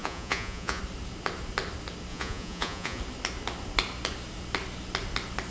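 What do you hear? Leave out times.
Chalk writing on a chalkboard: many quick, irregular clicks and taps as each stroke hits the board, faint, over a low steady hum.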